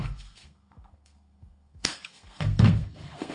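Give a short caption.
Vinyl upholstery panel being unfolded and laid flat on a cutting mat.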